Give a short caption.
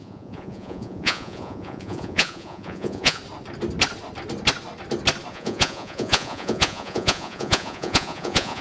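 1928 Modag D4 single-cylinder stationary diesel engine starting.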